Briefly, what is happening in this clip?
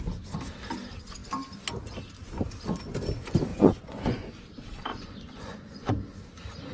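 Metal parts being handled and fitted by hand onto a skid steer's hydraulic pump drive shaft: scattered light clicks, taps and knocks of metal on metal.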